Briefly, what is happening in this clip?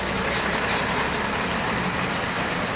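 Flatbed tow truck's engine running as the truck drives off, a steady low drone that grows slowly fainter.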